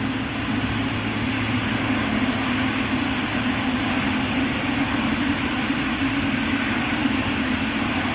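Wide-body jet airliner engines running at taxi idle: a steady, even hum with a strong low drone, with no rise or fall in power.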